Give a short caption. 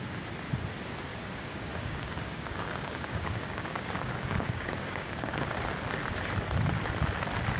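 Rain falling steadily.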